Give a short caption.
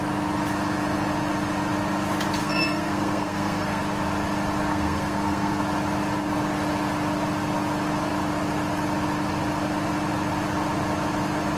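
Milling machine running with a steady mechanical hum, with a few faint light ticks.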